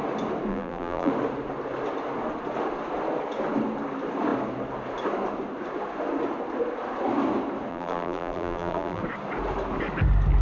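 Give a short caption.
Water sloshing and splashing as people wade knee-deep through a flooded mine tunnel, a continuous churning with small irregular surges from each stride.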